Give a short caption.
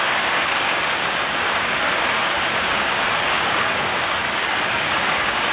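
Heavy rain falling steadily on tiled rooftops, a dense, even hiss.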